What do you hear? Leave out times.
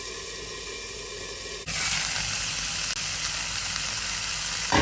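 Pork belly–wrapped cherry tomato skewers sizzling in a nonstick frying pan.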